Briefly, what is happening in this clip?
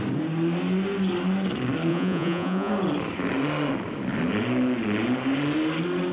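Ford Escort rally car's turbocharged four-cylinder engine at full stage pace. The engine note climbs and drops again several times as the car changes gear and lifts through corners, over tyre and gravel noise.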